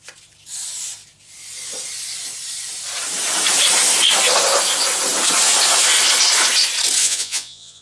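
Long, loud hiss of pressurised spray on the intake manifold as it is washed and degreased. It builds up about one and a half seconds in, holds, and stops near the end, after a few short brush scrubs at the start.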